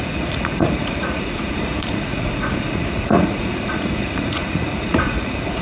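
Vegetable soup with noodles simmering in an enamelled cast-iron Dutch oven and stirred with a wooden spoon: a low wet squishing with four soft pops, the loudest about three seconds in.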